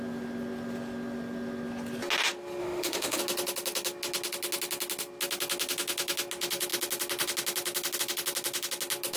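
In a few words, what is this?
tapping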